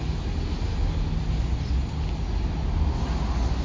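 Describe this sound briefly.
City street ambience: a steady low rumble of distant traffic.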